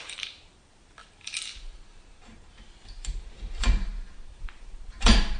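Scattered clicks, knocks and clinks of hand tools and metal wing-frame parts being handled, growing busier in the second half, with a louder knock about five seconds in.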